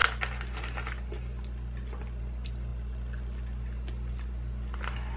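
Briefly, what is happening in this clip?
Thin, crunchy almond-and-rice cheddar crackers (Nut-Thins) being bitten and chewed.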